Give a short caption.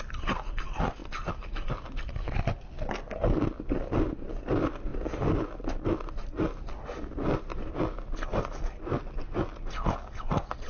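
Ice blocks coated in matcha powder being bitten and chewed: continuous loud crunching, a rapid run of sharp cracks with no pauses.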